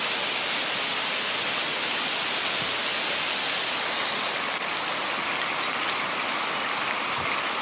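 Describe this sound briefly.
Steady rain falling on a lake's surface, an even hiss with the odd single drop ticking.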